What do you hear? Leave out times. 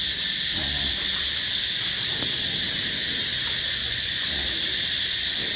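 Steady insect chorus: an unbroken high-pitched drone.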